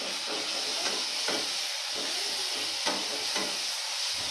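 Ginger-garlic paste and browned onions sizzling in hot oil in an aluminium kadai, with a metal spatula scraping against the pan several times as they are stirred.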